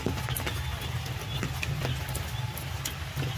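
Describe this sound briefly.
Scattered raindrops dripping into puddles and onto leaves.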